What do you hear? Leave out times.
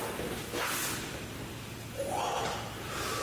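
A man breathing hard with effort while holding a kettlebell overhead.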